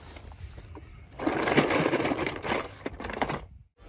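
Die-cast toy cars clattering and clicking against each other in a cardboard box as a hand rummages through them, faint at first and much louder from about one and a half seconds in, then cutting off abruptly near the end.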